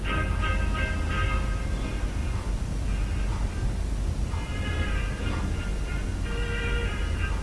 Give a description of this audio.
urban hospital, sleepless night, sound of a tiny radio, room neighbour's breath.